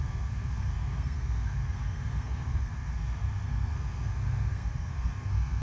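Steady rush of water pumped over an indoor sheet-wave surf machine, a constant deep rumble with a hiss over it.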